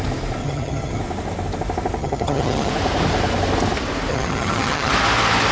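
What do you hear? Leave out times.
Road traffic: a low engine rumble.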